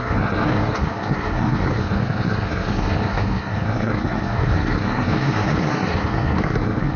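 Steady road-side vehicle noise: engine rumble and passing traffic, with a few light clicks.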